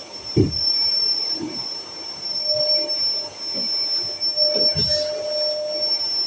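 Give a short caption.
Canister vacuum cleaner running with a steady high whine, a lower tone coming and going as the hose nozzle works the floor, and a few scattered knocks.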